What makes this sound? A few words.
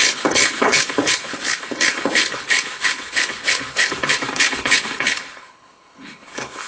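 ratchet spanner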